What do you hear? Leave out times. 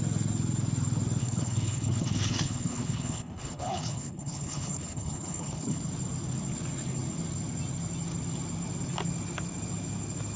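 Insects droning steadily on one high, unbroken note.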